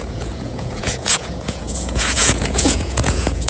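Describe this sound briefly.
Scattered taps, clicks and rustles from a handheld phone being carried and handled while its holder walks barefoot across a tiled floor.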